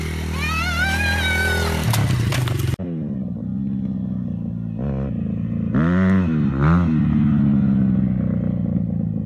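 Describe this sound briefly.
Dirt bike engines.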